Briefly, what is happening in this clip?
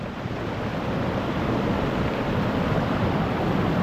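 Rushing water of a waterfall: a steady, dense hiss with no pitch.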